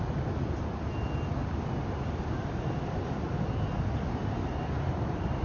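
Steady low background rumble, with a few faint, short, high tones scattered through it.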